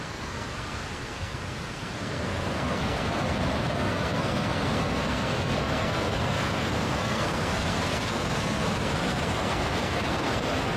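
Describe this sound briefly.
Bald River rushing over rocky rapids, a steady roar of whitewater.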